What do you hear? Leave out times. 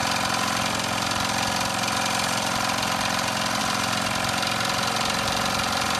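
Wilesco D222 electrically heated twin-cylinder toy steam engine running fast with a rapid, steady beat.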